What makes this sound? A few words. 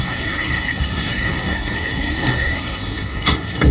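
knocks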